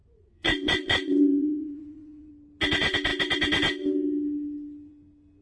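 Electric solenoid bell horn, its plunger hammering the bell: three quick strikes about half a second in, then a rapid run of about a dozen strikes near the three-second mark, each run leaving the bell ringing and dying away over a second or so.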